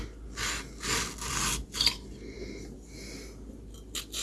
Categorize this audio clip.
Sound effects > Objects / House appliances